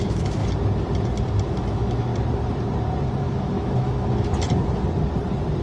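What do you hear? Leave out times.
Steady road and engine noise inside a truck cab moving at highway speed.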